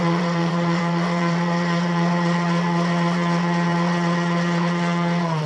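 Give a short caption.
DeWalt random orbital sander running at a steady pitch with a CD pressed against its sanding pad.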